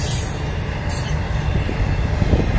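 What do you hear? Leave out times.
Freight cars of an intermodal train rolling past at trackside: a steady low rumble of wheels on rail.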